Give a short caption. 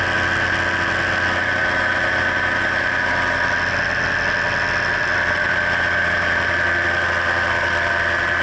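Paramotor engine and propeller running steadily at cruise power, heard close up in flight.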